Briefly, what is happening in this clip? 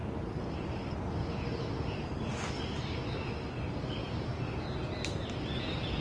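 Outdoor ambience.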